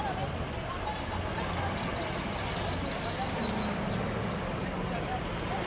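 Steady road noise from pickup trucks and other traffic running slowly in a caravan, engines low under the noise, with people's voices faintly in the background.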